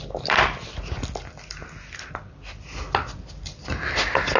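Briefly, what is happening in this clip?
A small dog nosing wooden pegs out of a wooden treat-puzzle board: a handful of sharp wooden knocks and clatters, with crunching as it eats the treats hidden underneath.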